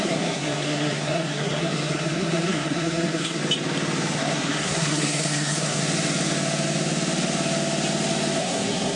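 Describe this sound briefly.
Heavy diesel engine of a multi-axle mobile crane running at low speed as the crane grinds past close by, a steady, loud engine note.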